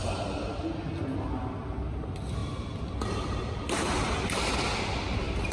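Badminton rackets striking shuttlecocks, a few sharp hits in the second half, echoing in a large indoor hall.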